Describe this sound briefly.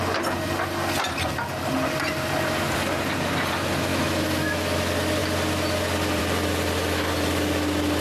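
Menck M260 cable dragline at work: its engine and winch gear run with a steady pitched hum.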